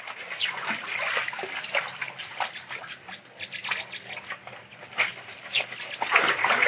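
Water sloshing and splashing in a plastic basin as wet clothes are scrubbed and rubbed together by hand, in quick irregular strokes. It is loudest near the end.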